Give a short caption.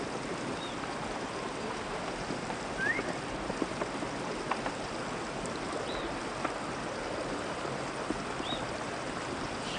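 A river rushing steadily.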